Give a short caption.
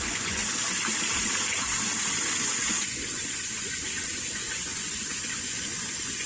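Steady rushing of running water.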